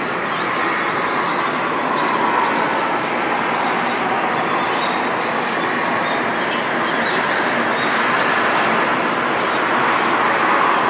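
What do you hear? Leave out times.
Steady, broad roar of a passing vehicle.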